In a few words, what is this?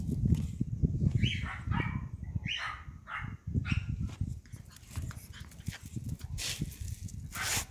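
puppy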